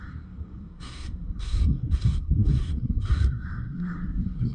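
Aerosol spray-paint can hissing in five short bursts about half a second apart, then a quick run of rattling clicks near the end as the can is shaken. A crow caws a few times in the background.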